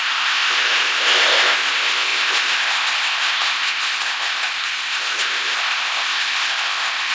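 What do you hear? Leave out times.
Massed automatic gunfire: many machine guns firing at once in dense, near-continuous rapid shots that swell and ease.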